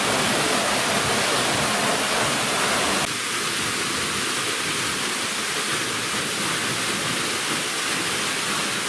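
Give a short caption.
Steady rush of water, loud and even.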